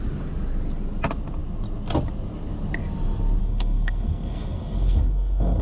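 A car driving slowly on a paved street, heard from inside the cabin: a steady low engine and road rumble that deepens about three seconds in. A few short, sharp clicks sound over it.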